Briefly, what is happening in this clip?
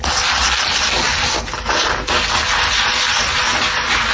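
Soapy sponge scrubbing a stainless steel kitchen sink: a steady scratchy swishing of sponge and suds against the surface.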